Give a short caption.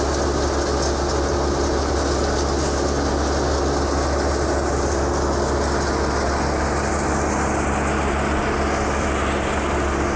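Tractor-driven peanut thresher and the tractor's diesel engine running steadily under load as peanut plants are fed in, a continuous loud drone with a strong low hum.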